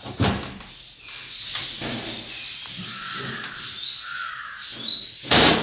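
Aluminium-framed glass kitchen cabinet door being handled, opened and shut: a knock about half a second in and a loud clack near the end.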